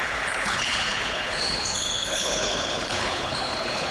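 Basketball shoes squeaking on a wooden gym floor, several short high squeaks, with the basketball bouncing during play.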